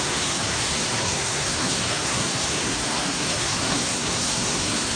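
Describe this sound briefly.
Steady rain falling: an even hiss.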